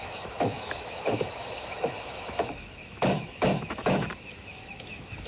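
A series of knocks: four lighter ones about two-thirds of a second apart, then three loud ones in quick succession about three seconds in.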